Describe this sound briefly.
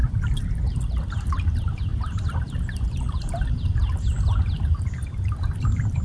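Small creek babbling and trickling steadily over stones, quiet, with a few faint high bird chirps now and then.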